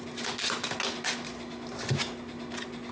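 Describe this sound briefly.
A deck of oracle cards being shuffled by hand.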